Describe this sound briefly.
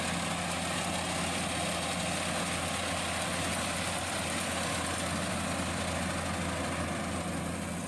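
Kubota AR70 crawler combine harvester's diesel engine running steadily while it cuts rice, with the noise of its working machinery.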